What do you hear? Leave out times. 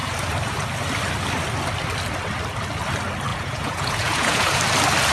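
Small sea waves washing in over a rocky, pebbly shore.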